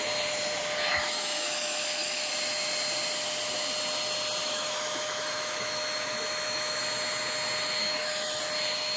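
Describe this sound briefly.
HiHHY H-611 stick vacuum running without a break, a steady motor whine over a rushing airflow hiss, as its nozzle is worked over a fabric couch cushion sucking up white powder. The sound swells and dips a little as the nozzle moves across and presses into the fabric.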